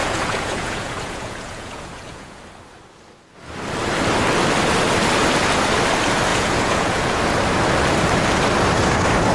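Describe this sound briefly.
Sea surf washing on a pebble beach as a steady rush.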